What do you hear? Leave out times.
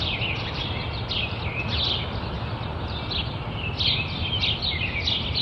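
Many small birds chirping and trilling over a low, steady outdoor rumble.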